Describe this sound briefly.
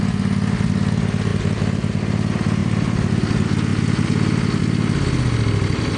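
Poulan Pro riding lawn mower engine running steadily.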